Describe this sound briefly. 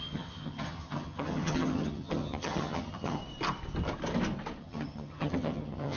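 Metal gates and rails of a sheep handling race and scanning crate clattering and knocking as sheep are pushed through, with hooves scrabbling on the slatted floor. Irregular sharp knocks throughout.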